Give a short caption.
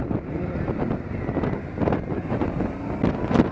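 Motorcycle engines running at low road speed.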